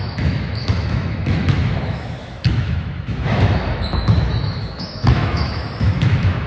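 Basketballs bouncing on a hardwood gym court: irregular thuds, several a second at times, echoing through the hall.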